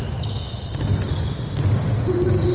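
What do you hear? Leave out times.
A basketball dribbled and bouncing on a hardwood gym floor in an irregular run of thuds, with short high sneaker squeaks in between, all echoing in the large hall.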